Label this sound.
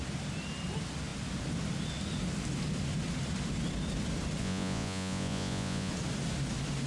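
thunderstorm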